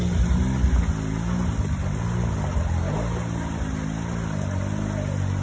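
Side-by-side UTV engine running at low speed, its pitch rising and falling with the throttle as it crawls over rock, with a few low knocks in the first second.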